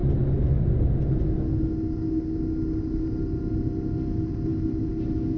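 Boeing 777-300ER's GE90 turbofan engines at takeoff power during the climb-out: a steady rumble. About one and a half seconds in, a steady hum higher in pitch sets in over it.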